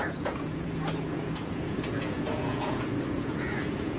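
Street noise: a steady low engine hum, its pitch dropping slightly about two seconds in, with scattered sharp clicks and clinks.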